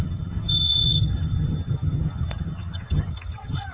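Wind rumbling on the microphone, with one short, high referee's whistle blast about half a second in and a single sharp click a little past the middle.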